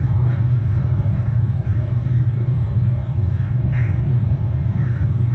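Steady low rumble with faint, short bird calls falling in pitch, repeated about ten times at irregular spacing.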